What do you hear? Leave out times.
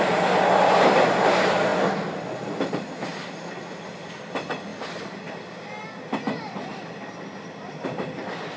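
Passenger coach of a locomotive-hauled train running along the track, heard from inside with a window slightly open.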